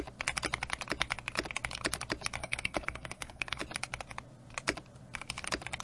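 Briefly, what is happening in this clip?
Fast typing on a mechanical keyboard fitted with HK Gaming PBT keycaps: a dense, even clatter of keystrokes with a few brief pauses.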